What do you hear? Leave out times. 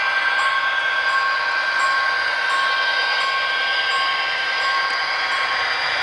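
HO scale model freight train running on the layout: a steady mechanical whir of the running train, thin in the bass.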